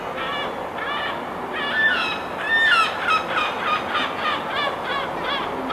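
A bird calling over a steady background hum. The calls are faint at first. About halfway through come a few louder drawn-out calls, then a quick run of short yelping calls about three a second that stops near the end.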